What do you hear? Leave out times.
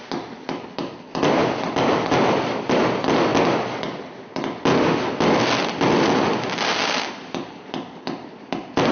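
A 1.2-inch, 49-shot fireworks cake firing in quick succession.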